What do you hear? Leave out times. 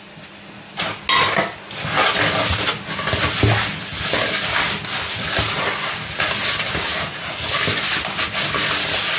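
Butter and sugar being mixed by hand in a large bowl.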